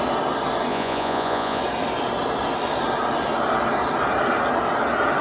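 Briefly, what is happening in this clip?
Heat gun blowing steadily while it heats asphalt-based sound deadener until it smokes and softens.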